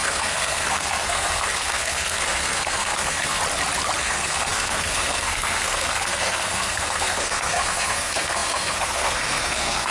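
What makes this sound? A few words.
stream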